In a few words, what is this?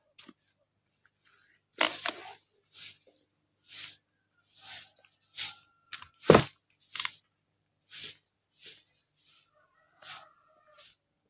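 footsteps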